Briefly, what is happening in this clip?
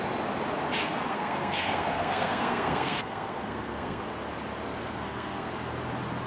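Street traffic with an electric trolleybus coming up the road and passing.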